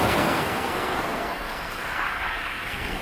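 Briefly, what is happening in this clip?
Calm sea waves breaking on a beach.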